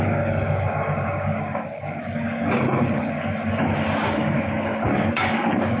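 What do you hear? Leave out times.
Hitachi hydraulic excavator's diesel engine running steadily while it works.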